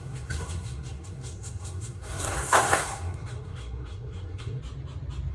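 Pomeranian puppy panting, short breaths about four a second, with one louder sound about two and a half seconds in as it goes over the wire pen.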